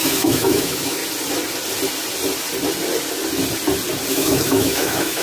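Onion-tomato masala with ground spices sizzling in hot oil in a cooking pot, a steady hiss, while a wooden spoon stirs it and scrapes and taps against the pot a few times.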